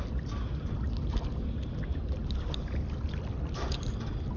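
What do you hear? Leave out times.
Sea waves washing against the rocks of a breakwater, a steady low rush.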